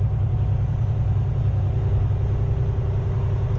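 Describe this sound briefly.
Heavy rotator tow truck's diesel engine running steadily while driving slowly along a rough dirt track, heard from inside the cab: an even low drone with a constant hum above it.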